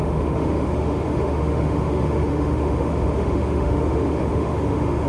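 Steady low hum and hiss of room noise. It stays even throughout, with no distinct events.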